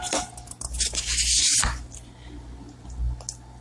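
Oracle cards being handled: a sharp tap, then a rising papery swish of a card sliding off the deck that ends in a snap a little under two seconds in.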